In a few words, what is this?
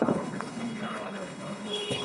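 football kick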